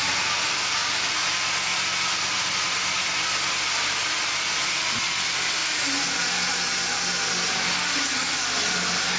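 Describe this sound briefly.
Angle grinder fitted with a sanding disc sanding the wood of a curved stair handrail, a steady high hiss with a low motor hum.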